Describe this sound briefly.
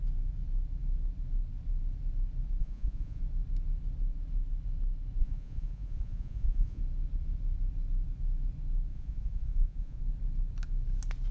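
A steady, loud, low-pitched hum or rumble.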